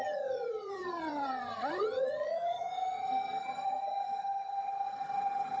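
Emergency vehicle siren wailing: one tone slides down over about two seconds while another holds steady, then it sweeps back up and holds a steady high tone until it cuts off.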